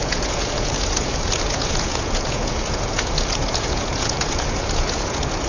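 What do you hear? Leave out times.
Snow falling, heard as many small irregular ticks over a steady hiss and a low rumble.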